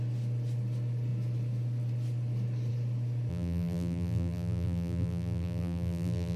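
A steady low hum, even in level, with faint soft brushing of a makeup brush on skin.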